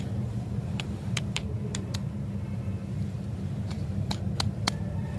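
Short sharp crackles of plastic lollipop wrappers being handled, about a dozen scattered clicks, over a steady low rumble.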